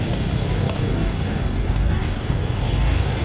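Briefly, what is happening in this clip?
Steady low rumble of city street traffic heard from a slow-moving motorcycle: motorbike and bus engines close by.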